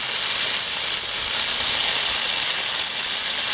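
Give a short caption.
Tomatoes, onions and ketchup sizzling in a wok, a steady frying hiss. A slotted spatula stirs the food.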